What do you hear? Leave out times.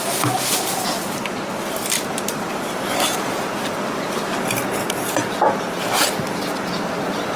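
Knife blade tapping and scraping on a plastic cutting board while slicing grouper fillet, in scattered, irregular clicks and knocks.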